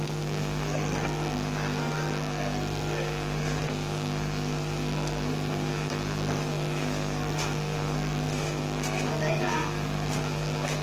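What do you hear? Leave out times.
Steady electrical mains hum, a low buzzing drone, with a few faint light clicks and taps from handling wires during soldering.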